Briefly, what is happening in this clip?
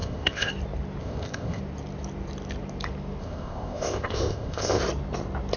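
Close-miked eating of spaghetti in tomato sauce: slurping of the noodles and wet chewing, with many small mouth clicks and several louder slurps.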